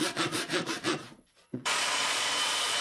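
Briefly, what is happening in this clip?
A handheld electric power tool working a wooden hammer handle.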